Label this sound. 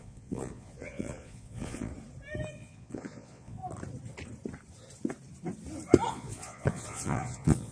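dog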